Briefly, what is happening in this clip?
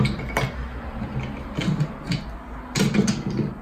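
Irregular light clicks and knocks of toy vehicles and wooden pieces being handled and pushed along the wooden track of a KidKraft train table.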